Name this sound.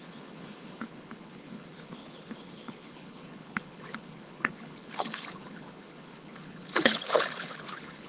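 water splash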